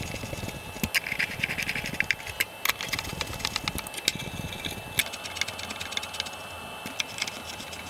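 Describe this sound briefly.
Scattered clicks, taps and metal knocks of an aluminium headphone amplifier case being reassembled by hand.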